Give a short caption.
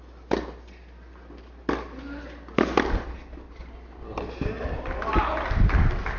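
Tennis ball struck by rackets in a baseline rally on a clay court.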